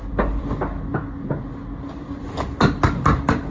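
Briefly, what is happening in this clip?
Hand clapping: a few scattered claps.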